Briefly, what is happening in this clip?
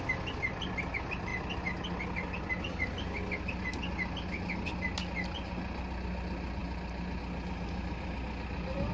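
Bull backhoe loader's diesel engine running steadily, a low even hum.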